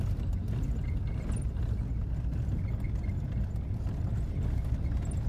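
A vehicle driving, heard from inside the cab: a steady low rumble of engine and road noise, with faint short high chirps now and then.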